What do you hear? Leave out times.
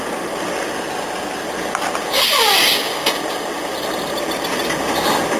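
Crawler crane's engine running steadily.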